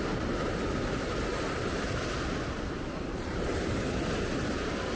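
Small ocean surf breaking and washing up a sandy beach as a steady wash, with wind rumbling on the microphone.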